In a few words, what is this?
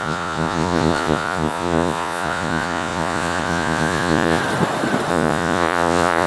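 wind noise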